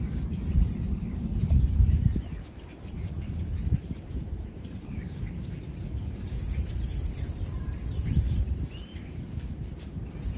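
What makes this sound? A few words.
bird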